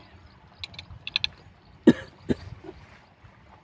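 Spanner clicking on the steel coupling bolts of a borewell submersible pump as they are tightened: a few quick sharp metal clicks, then two louder short sounds about half a second apart.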